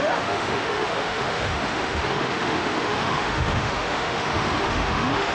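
Steady rushing of a small forest creek's flowing water.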